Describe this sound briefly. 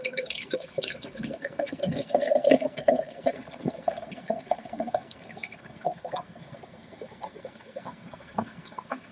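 Carbonated hard seltzer poured from a tall 25-ounce can into a large glass mug: a gurgling pour that rises in pitch as the mug fills.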